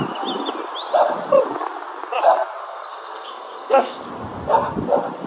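German Shepherd whining and yipping: about half a dozen short, pitch-bending calls spread through the few seconds.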